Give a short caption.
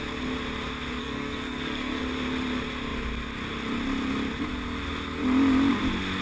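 Dirt bike engine heard from on board the moving bike, the throttle opened and closed repeatedly so the note surges up several times and drops back, over a steady rushing noise.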